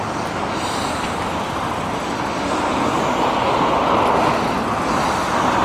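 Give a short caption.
Steady road-traffic noise of cars and trucks driving past, swelling and easing gently without a break.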